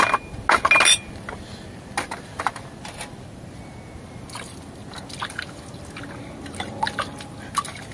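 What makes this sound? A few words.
glasses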